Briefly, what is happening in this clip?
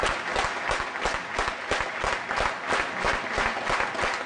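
Audience applauding, clapping together in a steady rhythm.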